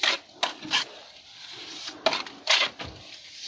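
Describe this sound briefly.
Steel mason's trowel working cement mortar: it scoops mortar off a metal-edged hawk and scrapes it onto concrete, making many irregular metallic clinks and scrapes.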